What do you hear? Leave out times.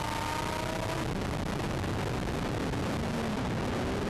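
Triumph Daytona 675's three-cylinder engine at high revs, its note climbing slowly under heavy wind rush on the on-board microphone.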